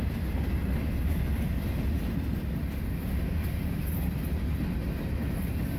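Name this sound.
freight train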